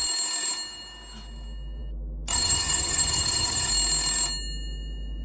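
Telephone ringing: the tail of one ring dies away in the first second, then a full ring of about two seconds comes a couple of seconds in and fades.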